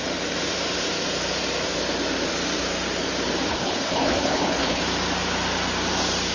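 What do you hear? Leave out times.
Pressure washer running steadily, its water jet hissing onto a soaked carpet over a low, even motor hum.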